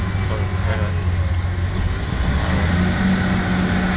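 MAN SL200 bus's diesel engine and Voith 4-speed automatic gearbox pulling under way, heard from inside the bus: a steady low drone that grows stronger about three seconds in.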